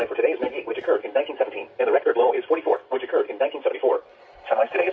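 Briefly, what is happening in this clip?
NOAA Weather Radio broadcast voice reading the weather report, heard through a weather radio's small speaker, thin and narrow in tone.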